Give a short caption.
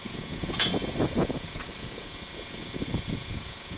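Abrasive chop saw cutting into the steel shell of a scroll compressor.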